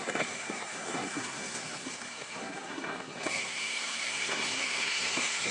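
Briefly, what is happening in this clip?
Meitetsu 3500 series electric train passing the level crossing.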